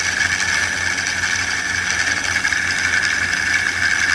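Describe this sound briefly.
Light-up fidget spinner spinning freely while held between finger and thumb, its bearing giving a steady, even whir.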